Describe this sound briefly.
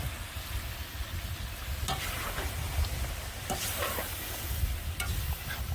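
Diced onions and lamb sizzling in sunflower oil in a cast-iron kazan, stirred with a metal skimmer ladle. A steady frying hiss, with three sharp clicks as the skimmer knocks against the pot.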